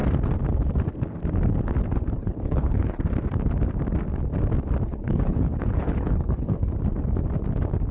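Ice boat's runners rumbling and scraping over lake ice at speed, with a steady run of small clicks and knocks, and wind buffeting the microphone.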